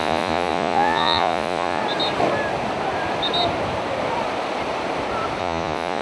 Sound effects > Other
Beach front sounds In Durban
Recorded on Durban beach front on a busy summers day. people swimming people on the beach life guards whistle
Beach, LifeGaurds, Ocean, Sea